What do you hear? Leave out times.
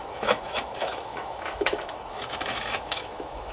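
Draw knife taking short, careful shaving cuts on an Osage orange bow stave: irregular, quiet scrapes of the blade peeling wood away around a knot.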